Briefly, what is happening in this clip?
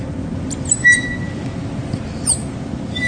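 Marker pen squeaking on a glass lightboard in a series of short writing strokes, as an equation number is written and circled and a box is drawn around the equation.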